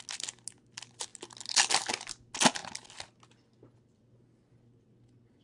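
Trading card pack wrapper being torn open and crinkled by hand: a dense crackle for about three and a half seconds, with the loudest crunches around one and a half and two and a half seconds in.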